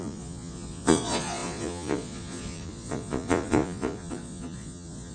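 Metal slotted spoon knocking and scraping against a kadhai as fried koftas are lifted out of the oil, over a faint sizzle of the hot oil. The loudest knock comes about a second in, with a cluster of clinks around three to four seconds.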